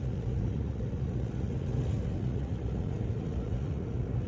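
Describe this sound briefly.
Car on the move, heard from inside the cabin.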